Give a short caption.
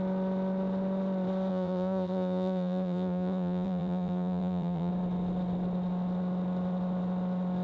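A road vehicle's engine pulling hard as it accelerates, its note rising steadily in pitch.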